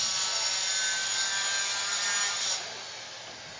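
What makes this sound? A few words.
power tool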